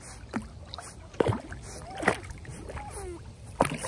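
Labrador puppy paddling through pond water: steady sloshing with irregular splashes from its paws, the loudest three spread across the stretch.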